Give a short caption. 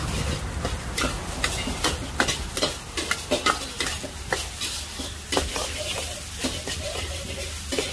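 Metal spatula scraping and clanking against a steel wok as pad thai noodles are stir-fried, with the food sizzling.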